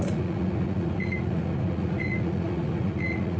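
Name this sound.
microwave oven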